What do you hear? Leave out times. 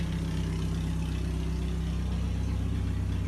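A car engine idling steadily, its speed holding even throughout.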